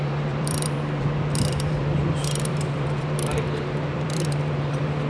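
Ratchet wrench clicking in short runs, about one run a second, as bolts on top of a gasoline engine are turned, over a steady low hum.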